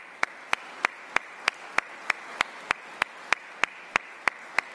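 Audience applauding, with one sharp clap standing out at a steady pace of about three a second over the general applause.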